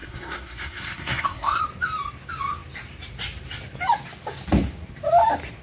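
Puppies whimpering and whining in short high-pitched cries that rise and fall, one after another, with a single thump just before four and a half seconds in.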